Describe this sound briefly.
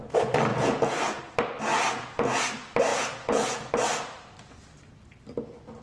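Painted wooden knob of a block plane rubbed back and forth by hand on a sheet of sandpaper.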